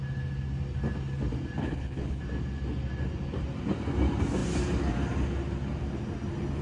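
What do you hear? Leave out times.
Metrolink diesel-electric locomotive running.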